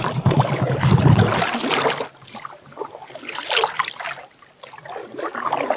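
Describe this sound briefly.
Canoe paddle strokes in calm water.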